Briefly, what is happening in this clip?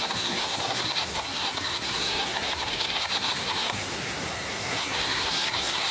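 Train cars rolling past.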